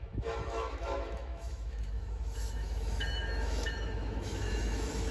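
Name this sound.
freight train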